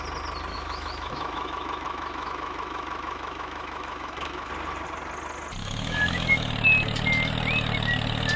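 Tractor engine running steadily. About five seconds in it changes to a louder, deeper running sound.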